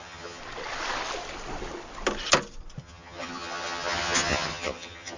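Wind rushing on the microphone and sea water moving against a small boat's hull, with a few sharp knocks, two close together about two seconds in.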